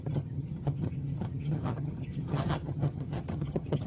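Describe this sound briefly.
Small bird feeding in a window feeder full of black sunflower seeds: irregular clicks and scratches of beak and feet on the seeds.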